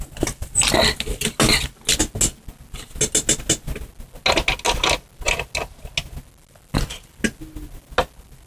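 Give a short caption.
Irregular taps, clicks and scrapes of small plastic Littlest Pet Shop toy figures being handled and set down on surfaces, mixed with rubbing and bumping from a handheld camera being moved around.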